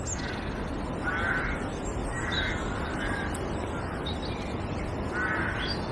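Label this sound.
crow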